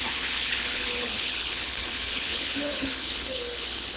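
Bacon strips sizzling on a stovetop griddle pan, a steady hiss, with a single faint click about two seconds in.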